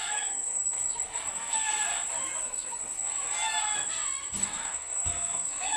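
Chickens calling every second or two, with a rooster crowing among them, over a steady high-pitched whine.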